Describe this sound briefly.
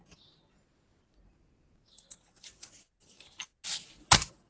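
Computer keyboard keys and clicks in short, irregular bursts.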